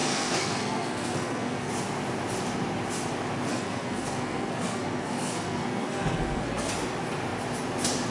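Steady, fairly loud rumbling noise with a faint hum running through it, and a few sharp clicks near the end.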